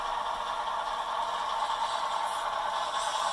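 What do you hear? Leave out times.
Sound-equipped model diesel locomotive sounding its horn through its onboard speaker.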